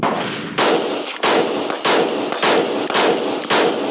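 CZ Bren 2 Ms 5.56mm rifle with a 14-inch barrel firing a steady semi-automatic string, a little under two shots a second, each report trailing off in a short echo.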